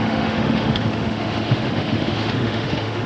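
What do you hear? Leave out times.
A light single-engine plane passing overhead.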